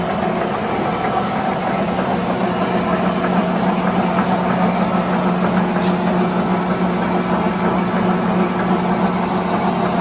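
Hysan Myler 20" x 80" engine lathe running at low spindle speed, a steady mechanical hum with a constant low drone.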